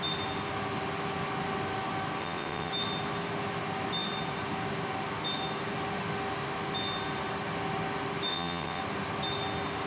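Simplex 4010 fire alarm control panel keypad beeping as its buttons are pressed: seven short, high beeps at uneven intervals over a steady equipment-room hum.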